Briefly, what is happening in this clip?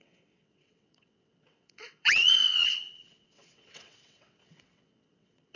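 A toddler laughing and giggling right up against the microphone in three bursts.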